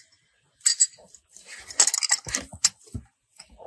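Irregular clicks, scrapes and light metallic clinks of hands working an oil-fill adapter into the threaded fill hole of a Haldex all-wheel-drive coupling and handling the fill hose, busiest about halfway through.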